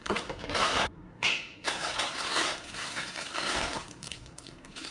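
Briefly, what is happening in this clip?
Crinkly packaging being handled.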